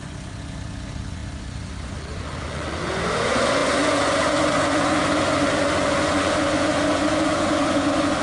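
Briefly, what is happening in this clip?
Diesel farm tractors revving as they churn through deep mud.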